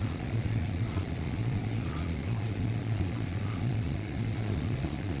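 A steady low hum, with faint soft rubbing as an alcohol wipe is scrubbed over the shell of a motorcycle helmet.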